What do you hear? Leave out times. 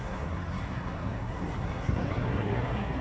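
Steady low rumble of outdoor background noise.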